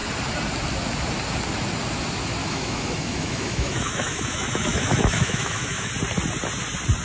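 Waterfall pouring off a dam, a steady heavy rush of water. About halfway in, the phone is under the falling spray, and sharp splashes and thumps of water striking it close up break through the rush.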